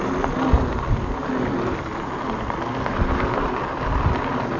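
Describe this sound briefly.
E-bike rolling along a dirt trail: steady tyre and drivetrain noise with a constant mid-pitched hum, and wind rumbling on the microphone.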